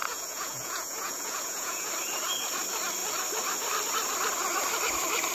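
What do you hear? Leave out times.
Steady high-pitched insect chorus.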